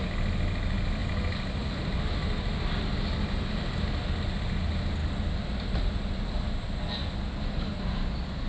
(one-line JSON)
{"title": "西文祖師廟, Magong City - In the temple square", "date": "2014-10-21 19:50:00", "description": "In the temple square", "latitude": "23.57", "longitude": "119.58", "altitude": "9", "timezone": "Asia/Taipei"}